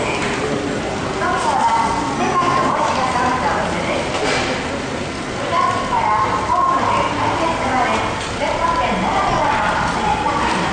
Japonia, Kyōto-fu, Kyōto-shi, Nakagyō-ku, Nishinokyō Ikenouchichō, アクセサリーいしかわ - shopping street
riding a bike along a roof covered market street. (roland r-07)